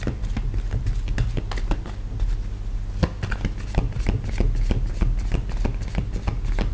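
A deck of oracle cards being shuffled by hand: a continuous, irregular run of quick card flicks and clicks, over a steady low hum.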